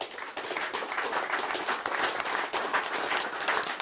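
A small seated audience applauding. The clapping breaks out a moment in and carries on at a steady level.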